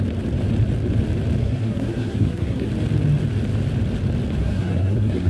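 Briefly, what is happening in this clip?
Steady rumble of a car's engine and tyres on a wet road, heard from inside the cabin, with rain on the car hissing over it.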